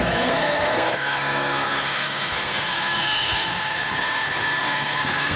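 Porter-Cable miter saw spinning up with a rising whine, then its blade cutting through 2-inch PVC pipe, steady for several seconds; the sound changes about a second in as the blade goes into the pipe, and stops just before the end.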